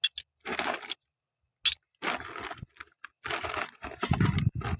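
Clear plastic bag crinkling and light clicks of small metal clutch parts being handled, in short irregular spells, with dull knocks near the end.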